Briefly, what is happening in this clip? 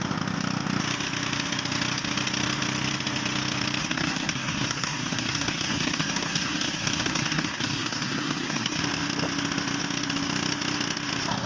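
Air spray gun hissing steadily while spraying paint, over the steady drone of an engine running.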